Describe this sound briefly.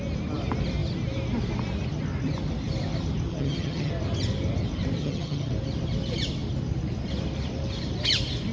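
Tennis rally on a clay court.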